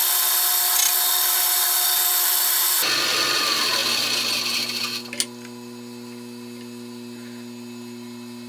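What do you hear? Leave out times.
Drill-press mill running a gear cutter through an HDPE gear blank, a steady machine whine with cutting noise.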